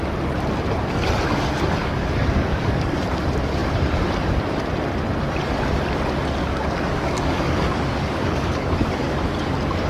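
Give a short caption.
A motor launch's engine running steadily as it cruises past, under a steady wash of water and wind noise.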